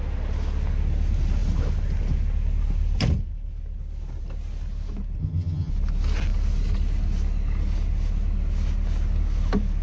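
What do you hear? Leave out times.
Fiat 125p 1300's four-cylinder engine idling steadily.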